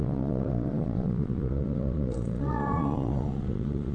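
A toddler's brief high-pitched vocal sound about three seconds in, over a steady low outdoor rumble.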